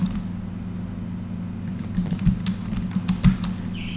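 Scattered computer keyboard keystrokes and mouse clicks over a steady low hum. A faint high steady tone comes in about three and a half seconds in.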